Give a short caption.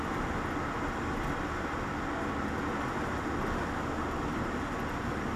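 Lotus Elise on the move, heard from inside the cabin: steady engine and tyre noise with a deep rumble.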